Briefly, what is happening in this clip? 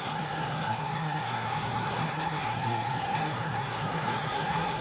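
Hot-air blowers of a Zhuomao BGA rework station running steadily with a constant high whine while the station heats a chip on a TV motherboard through its soldering profile.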